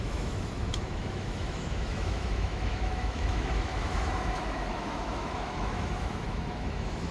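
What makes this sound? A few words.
traffic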